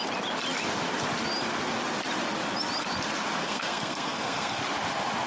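Steady rush of a shallow river running over stones, with a few faint clicks and short high chirps over it.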